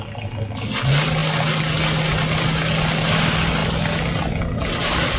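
Strong wind and wind-driven rain rushing against the storm-chase vehicle in surges, dropping off briefly twice. A steady low hum starts about half a second in.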